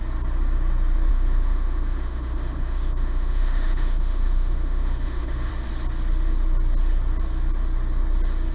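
Jewellery soldering torch burning with a steady hiss, its flame held on a metal pendant to heat it up to solder-flow temperature.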